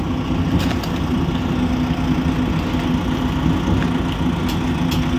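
An engine running steadily at idle, a low even hum with a few faint light clicks over it.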